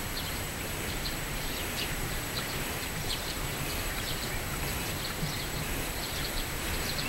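Footsteps of someone walking across a bare dirt lawn over a steady outdoor city hum. Short high chirps come and go throughout, with a brief double chirp near the end.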